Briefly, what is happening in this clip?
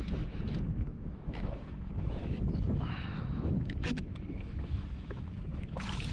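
Wind on the microphone and choppy water lapping against a plastic kayak hull, a steady low rush with scattered small knocks.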